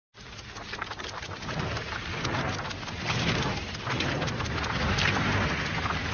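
Silence, then about half a second in heavy rain with a low thunder rumble starts abruptly and continues, dense with sharp crackles.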